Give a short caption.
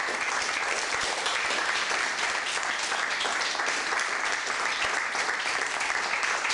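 Theatre audience applauding.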